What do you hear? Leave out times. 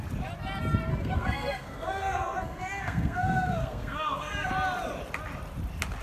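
High-pitched voices calling out in a string of short repeated cries, with no clear words, over wind rumbling on the microphone.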